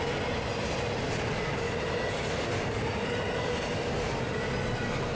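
Double-stack intermodal container cars rolling past on steel wheels: a steady, loud rumble of wheels on rail, with thin, steady whining tones from the wheels above it.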